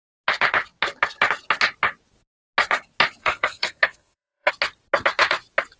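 Chalk writing on a blackboard, sped up: quick sharp taps and short strokes of the chalk in three runs with brief pauses between them.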